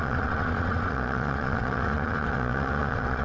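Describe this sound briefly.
Pitts Special biplane's piston engine being cranked, with rapid pulsing.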